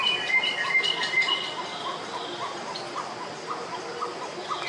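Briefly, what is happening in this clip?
Infant macaque crying in three bursts of rapid, high-pitched chirping squeals.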